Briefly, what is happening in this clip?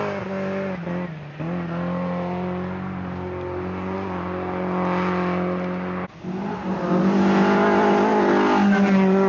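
Rally cars' engines at full throttle passing on a gravel stage, their pitch climbing and dropping with each gear change.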